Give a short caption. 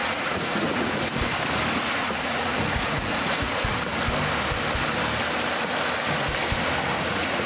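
Steady rush of wind on the microphone and sea water washing past an offshore fishing boat, with irregular low wind buffeting.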